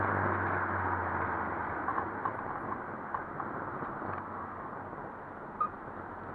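A car driving, heard from outside the car body. Its engine hum fades about a second in as the car eases off, leaving a steady rush of road and wind noise with a few faint clicks.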